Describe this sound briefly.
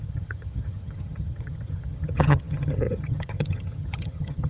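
Muffled underwater rumble of river current heard through a submerged camera's waterproof housing.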